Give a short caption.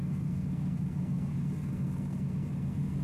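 A supercharged pro street Chevy Nova's engine heard from inside the cabin, cruising at low speed with a steady, deep drone.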